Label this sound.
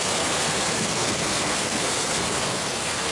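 rain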